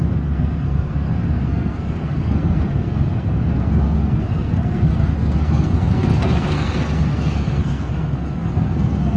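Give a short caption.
Steady engine and road rumble inside a Suzuki Mehran's cabin while it drives along, from its small three-cylinder engine.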